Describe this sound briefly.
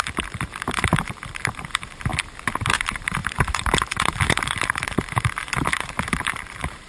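Raindrops striking the camera close to its microphone.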